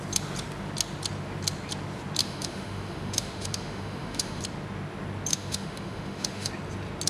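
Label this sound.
tally counter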